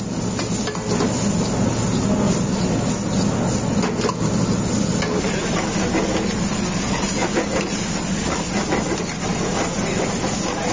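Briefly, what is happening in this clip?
Gravy with drumstick pieces sizzling and bubbling in a pan on a gas stove, with a metal ladle stirring and scraping against the pan. A steady high hiss runs over it.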